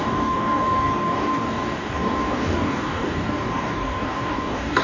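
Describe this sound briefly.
Electric inflatable blower running steadily, a constant rush of air with a thin steady whine, as it inflates an inflatable game.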